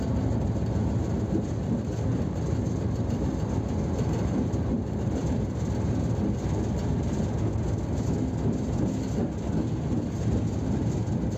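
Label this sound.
diesel locomotive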